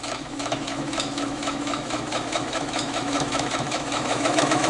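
Freshly overhauled Pfaff 1196 sewing machine running slowly through a straight-stitch seam: an even motor hum with the needle mechanism ticking about five or six times a second, gradually getting louder.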